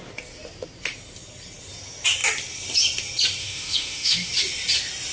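A run of sharp snapping clicks, about three a second, starting about two seconds in.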